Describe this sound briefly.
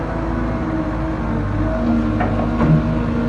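CAT 907H2 compact wheel loader's diesel engine running steadily while the machine manoeuvres, its pitch drifting slightly with throttle.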